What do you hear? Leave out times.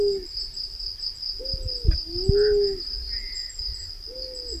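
Black-naped fruit dove calling: a pair of low coos.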